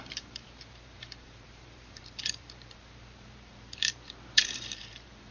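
Mostly quiet, with a few faint clicks and a brief rustle about four and a half seconds in: small objects being handled out of frame.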